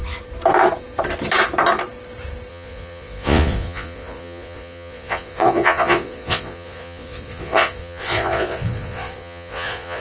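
Sharp clicks and light clinks in irregular clusters from hand-stringing a badminton racket on a stringing machine: string, clamps and tools being handled. The loudest clicks come about half a second in and again near the middle, over a faint steady hum.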